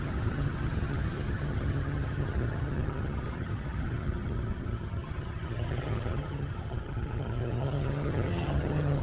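Street traffic: a motor vehicle's engine running over a steady low rumble, getting louder about five and a half seconds in.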